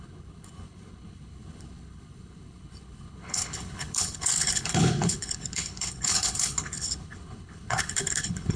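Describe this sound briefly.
Hands handling light-fixture parts.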